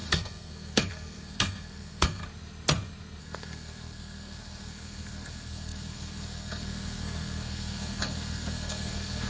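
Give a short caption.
Hammer knocking on a formwork tie-rod tensioner clamp to tighten it.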